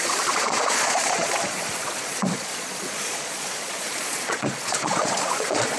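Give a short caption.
Canoe on calm water, quiet.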